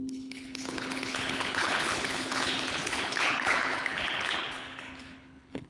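A small audience applauding for about five seconds, with a held harp note still ringing underneath. The clapping dies away just before the harp starts again at the very end with a short falling run of plucked notes.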